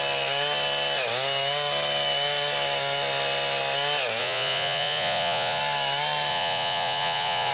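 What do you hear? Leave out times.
Two-stroke chainsaw cutting into a standing tree trunk at full throttle.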